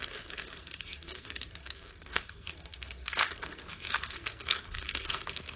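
Foil wrapper of an Illusions football card pack being torn open and crinkled by hand: a continuous run of sharp crackling and tearing, loudest about three seconds in.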